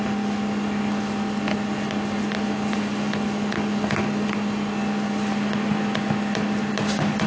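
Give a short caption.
Fingertips pressing dimples into focaccia dough covered in a water-and-oil glaze in a metal baking tray: many short sharp clicks in three flurries, over a steady low kitchen hum.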